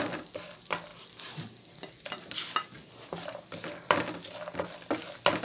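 Chopped almonds and walnuts sizzling in desi ghee in a non-stick frying pan, being roasted until crisp, while a wooden spatula stirs them with irregular scrapes and knocks against the pan.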